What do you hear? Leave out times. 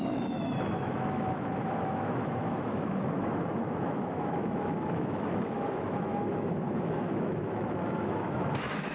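Jet aircraft engine noise.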